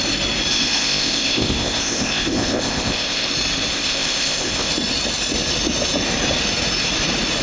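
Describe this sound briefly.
Train rolling slowly over curved track and points, its wheels squealing in several high, steady tones over a rail rumble.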